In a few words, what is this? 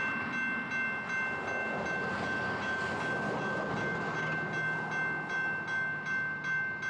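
crossing bell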